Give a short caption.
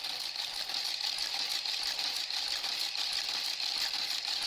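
Motorised Brother garter carriage travelling along a knitting machine's needle bed, running steadily with a rapid, even clicking as it works the cast-off row stitch by stitch, linking the knitting into a seam.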